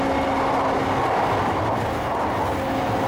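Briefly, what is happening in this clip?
JR East E235-1000 series electric train running at a steady speed, heard inside the car: a steady hum from the Mitsubishi SiC-VVVF-driven traction motors and gears over wheel and rail rumble.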